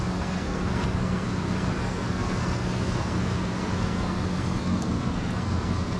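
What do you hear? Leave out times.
Surf breaking and washing over the rocks of a jetty, with wind buffeting the microphone and a steady low engine drone from a motorboat underneath.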